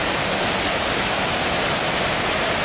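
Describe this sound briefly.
Steady rushing noise of a DJI Phantom FC40 quadcopter in flight, its propellers and the passing air heard from the camera on board, with a faint steady low hum underneath.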